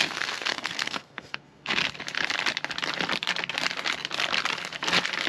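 Clear plastic wrapping crinkling and rustling as a pair of aluminium bicycle handlebars is handled in its bag, with a brief pause about a second in.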